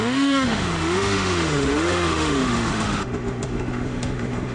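Mountain snowmobile engine revving up and down several times as the throttle is worked, then settling to a steadier, lower-pitched run about three seconds in.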